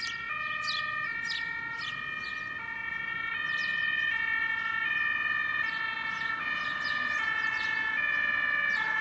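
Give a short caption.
Two-tone German emergency siren (Martinshorn) of a Mercedes-Benz Vito emergency doctor's car on an emergency run, alternating evenly between a high and a low tone and growing louder as it approaches.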